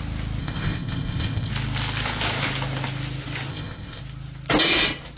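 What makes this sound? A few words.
motor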